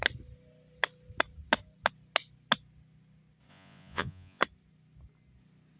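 A series of sharp metallic taps with a short ringing note after them: one tap, then six quick ones about three a second, then two more a little later.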